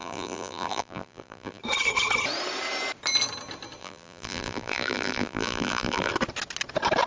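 Hand file rasping on a small bronze casting clamped in a bench vise: a run of quick back-and-forth strokes from about four and a half seconds in, after a brief scrape and a sharp click.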